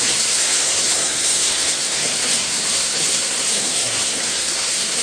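Steady hiss of water running and trickling over stones into a garden fish pond, with faint voices of people in the background.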